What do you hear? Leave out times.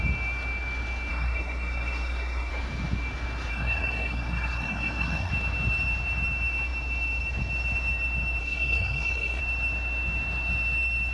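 Freight train of tank cars rolling slowly past.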